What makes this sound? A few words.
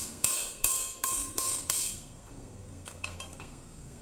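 hammer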